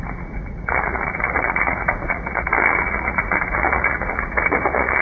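Seasoning shaker being shaken over raw rabbit, the dry rub granules rattling inside in a fast, dense run of small clicks that starts about a second in.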